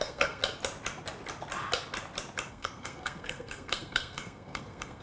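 A fork beating egg and evaporated-milk batter for French toast in a ceramic bowl, clicking against the bowl in a quick, steady rhythm of about five strokes a second.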